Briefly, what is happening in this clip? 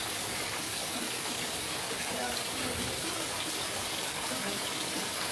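Thin streams of water falling from a rock overhang into a garden pond, a steady splashing hiss like heavy rain on the water surface. Faint voices are in the background.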